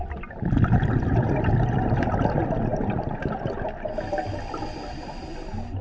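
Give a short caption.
Scuba diving heard from underwater, picked up through a camera housing.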